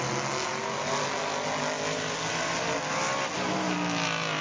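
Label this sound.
race car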